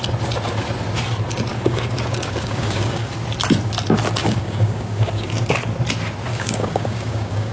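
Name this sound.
floss case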